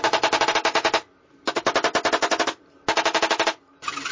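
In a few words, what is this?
power drill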